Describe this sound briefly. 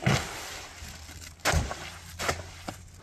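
Irregular crackling, tearing and cracking noises at uneven intervals, with quiet gaps between them, like hands working with brittle or crinkly material.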